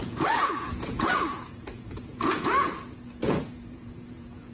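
A dog barking: five sharp, loud barks over about three seconds, two of them close together in the middle.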